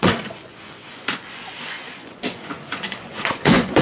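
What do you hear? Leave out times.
A scatter of knocks and clatters from objects being handled on a desk.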